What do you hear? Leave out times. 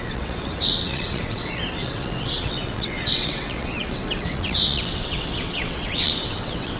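Small songbirds chirping over steady outdoor background noise.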